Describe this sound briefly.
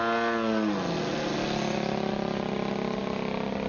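Gary Ward MX2 radio-controlled aerobatic airplane flying manoeuvres, its motor and propeller rising and falling in pitch several times as it climbs, dives and passes.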